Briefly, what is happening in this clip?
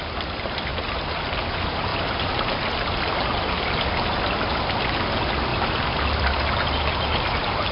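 Steady outdoor ambience.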